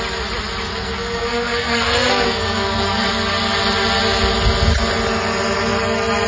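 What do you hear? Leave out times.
DJI Mini 4 Pro quadcopter hovering overhead.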